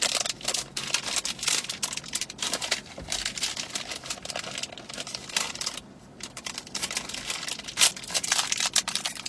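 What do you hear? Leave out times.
Plastic snack wrapper crinkling and rustling as hands twist and tug at it, trying to tear it open; irregular crackles throughout.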